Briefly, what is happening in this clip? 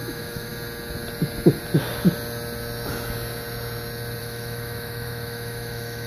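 Small electric nail file buzzing with a steady hum.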